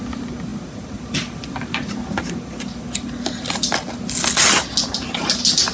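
Kidrobot blind-box packaging being handled and torn open by small hands: scattered crinkles and rustles, with louder rips about two-thirds of the way through and again near the end.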